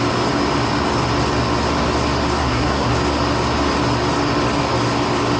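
Steady low hum with a few faint steady tones over an even hiss, like a fan or motor running nearby.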